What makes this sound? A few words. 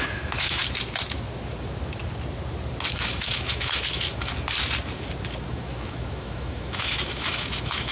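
sequins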